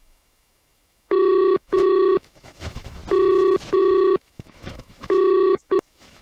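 Telephone ringback tone of an outgoing call to a UK number, heard through a web-calling app: three British-style double rings, two short buzzes per ring, about two seconds apart. The last ring is cut short as the call is answered.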